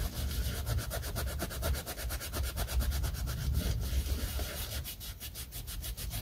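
Green Scotch-Brite abrasive pad scrubbed rapidly back and forth over the rusty cast-iron slideways of a lathe bed, a faint, even, rasping scrub. The metal is still wet with rust-dissolving gel.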